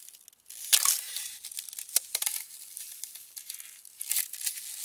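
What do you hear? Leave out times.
Ice cracking slowly.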